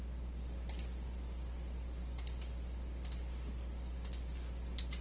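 Computer mouse clicking: about five short, sharp clicks spaced roughly a second apart, over a faint low hum.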